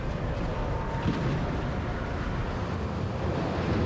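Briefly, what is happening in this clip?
Steady low rumble with a hiss over it, the ambient noise of an underground tunnel construction site.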